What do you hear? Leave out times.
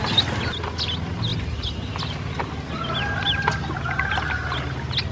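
Ducklings peeping over and over in short, high, falling calls, with small clicks and splashes as they paddle and dabble in shallow water in a plastic tub, over a low steady rumble.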